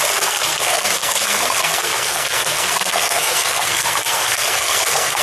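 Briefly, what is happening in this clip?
Steady, unbroken rushing-water noise, like a flowing stream, with a fine flickering texture and no change in level.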